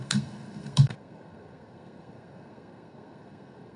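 Computer keyboard keys clicking as a terminal command is typed: two distinct keystrokes in the first second, then only a steady faint hiss.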